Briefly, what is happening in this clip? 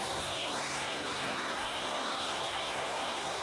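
Steam weeder spraying hot water at 120 °C and 400 PSI through a hooded wand onto weeds: a loud, steady hiss over the hum of the unit's engine-driven pump.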